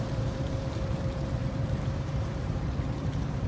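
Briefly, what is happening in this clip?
Steady low rumble with a constant hum from the machinery of the Japan Coast Guard patrol vessel Fuso, running while it lies at berth.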